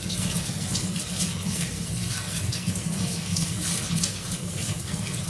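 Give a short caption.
Kitchen tap running water into the sink, a steady splashing hiss.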